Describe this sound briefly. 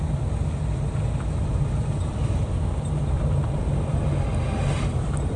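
Car driving along an unpaved road, heard from inside the cabin: a steady low rumble of engine and road noise.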